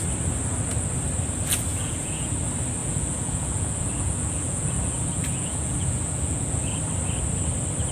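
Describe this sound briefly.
Steady high-pitched insect chorus, a continuous drone, over a low rumble.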